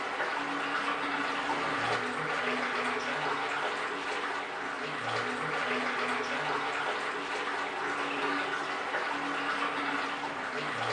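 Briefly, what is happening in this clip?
Water running steadily from a tap, a continuous rush.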